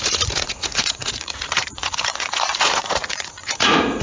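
Irregular rustling and crinkling handling noise, as of a wire brush being pulled out of its packaging, with one sharper, louder rustle about three and a half seconds in.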